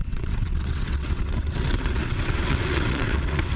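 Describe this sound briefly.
Light aircraft engine and air rushing past the open jump door.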